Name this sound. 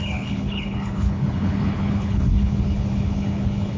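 car door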